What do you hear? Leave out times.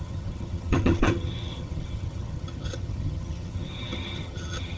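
A series of short, breathy puffs and exhalations from a man carving a plaster of paris mold with a small blade.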